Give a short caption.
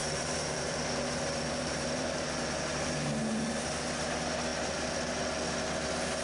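Tractor-driven forage wagon unloading chopped corn silage: the tractor's diesel engine runs steadily, powering the wagon's unloading conveyor as the silage spills out onto the pile.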